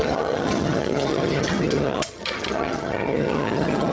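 Carrom break shot: the striker hits the packed centre coins with one sharp clack a little after halfway in, followed by a few quick clicks as the wooden coins scatter.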